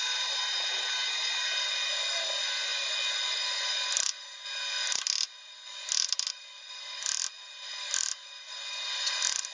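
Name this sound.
mallet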